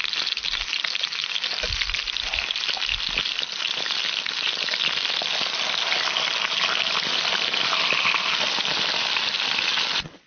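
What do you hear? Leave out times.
Estuary cod fillets frying in hot oil in a pan over campfire coals, a steady high sizzle.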